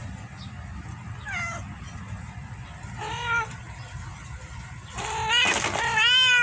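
Domestic cat meows: a faint falling call, a short meow a little later, then two louder meows close together near the end. A sharp click comes between the last two.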